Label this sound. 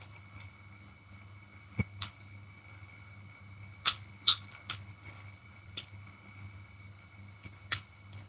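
clicks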